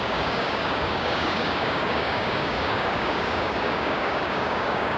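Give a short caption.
Whitewater river rapids rushing.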